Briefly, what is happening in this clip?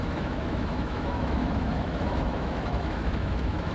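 Steady rain falling on a cockpit canopy, with faint low swamp-creature calls rising and fading underneath.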